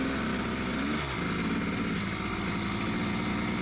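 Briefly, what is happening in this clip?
Kawasaki KX500's single-cylinder two-stroke engine being ridden, its revs rising and falling with the throttle.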